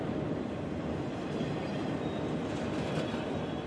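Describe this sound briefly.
Autorack freight cars of a manifest train rolling past at steady speed: a continuous rumble of steel wheels on rail with rapid clickety-clack over the rail joints.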